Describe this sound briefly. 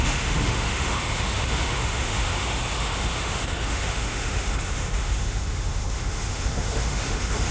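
Steady rushing noise with a low rumble: vehicles moving through floodwater on a rain-soaked street.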